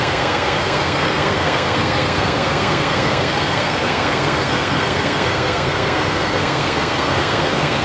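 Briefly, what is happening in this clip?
CLAAS Lexion 8800 combine harvester running while cutting wheat: a steady, dense mechanical noise of engine, threshing and header, with a faint high whine.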